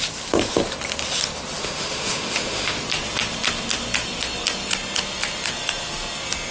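Pages of a wire-bound paper planner being turned by hand, one after another: faint, light ticks about three or four a second, with two slightly louder clicks about half a second in.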